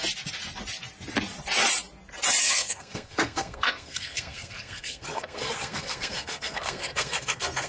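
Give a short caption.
Sneakers being scrubbed with a sponge: a run of short rubbing strokes.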